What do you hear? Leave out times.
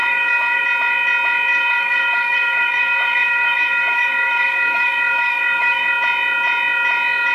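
Railway level crossing warning bell starting suddenly and ringing on without a break, a rapidly repeated ring on several steady pitches. It is the warning that a train is approaching the crossing.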